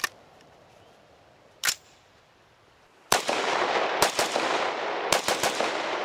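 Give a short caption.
Rifle gunfire: a few single shots.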